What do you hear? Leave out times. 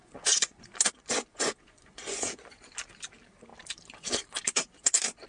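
Wet slurping of wide, flat noodle sheets in sesame sauce, in many short, irregular bursts, with chewing between them.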